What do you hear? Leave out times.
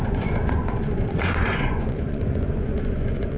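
Cabin noise of a GAZelle Next minibus driving in city traffic: a steady low engine and road rumble.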